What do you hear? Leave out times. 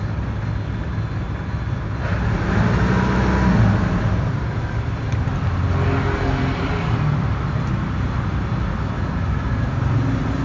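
Motor vehicle engines in the street: a steady low rumble.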